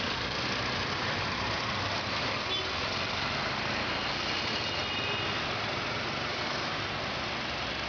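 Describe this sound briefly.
Steady rushing street traffic noise heard from a moving vehicle, on a road busy with cycle rickshaws and auto-rickshaws.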